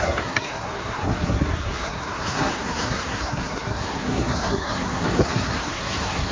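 Wind buffeting the microphone over the rush and splash of sea water at the bow of a sailing catamaran under way.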